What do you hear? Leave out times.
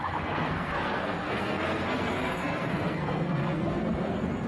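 Fighter jet engine noise from a display flight: a loud, continuous jet rush with a slow sweeping, phasing quality as the aircraft moves across the sky.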